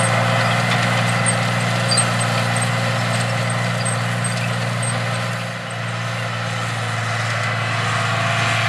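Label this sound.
tractor engine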